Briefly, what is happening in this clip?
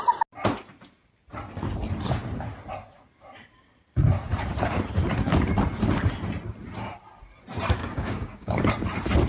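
A dog whining and vocalising in several short spells, with people's voices mixed in.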